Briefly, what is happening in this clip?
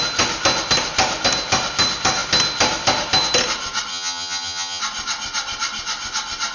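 Power hammer running steadily.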